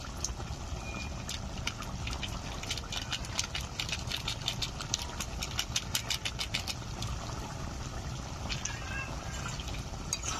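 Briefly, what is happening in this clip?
Thick, well-reduced chicken curry bubbling in a wide metal pan, thick bubbles popping in a quick irregular run over a steady low rumble.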